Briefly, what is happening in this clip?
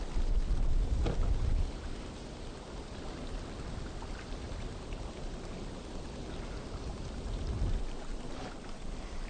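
Argo amphibious ATV's engine running as it drives through shallow water.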